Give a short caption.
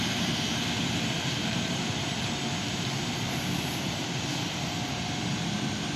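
Fire department ladder truck's diesel engine running as the truck drives off, a steady low rumble with hiss and faint wavering whine.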